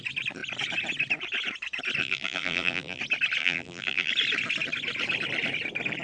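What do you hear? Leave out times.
Many birds calling at once in a dense, continuous chatter.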